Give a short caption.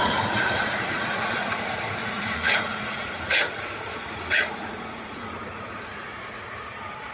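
A bus passing on the toll road below.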